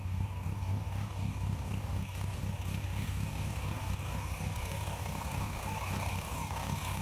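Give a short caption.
1965 MGB's 1.8-litre four-cylinder engine running at idle, heard at the exhaust.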